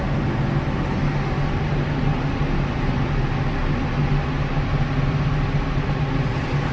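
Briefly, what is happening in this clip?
Steady running noise of a moving vehicle: a constant low hum with road rumble that holds even throughout.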